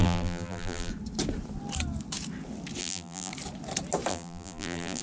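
A heavy fishing magnet thuds down onto wooden dock boards, followed by a scatter of light clicks and taps.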